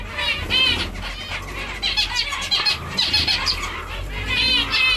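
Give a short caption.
Small aviary birds chirping.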